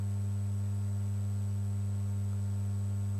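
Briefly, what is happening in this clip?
Steady low electrical mains hum in the audio line, one unchanging buzzing tone with fainter overtones.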